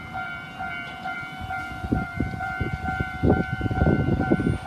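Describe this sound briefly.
Japanese railway level-crossing warning bell ringing in a fast, steady, repeated two-tone 'kan-kan' while the crossing is closed.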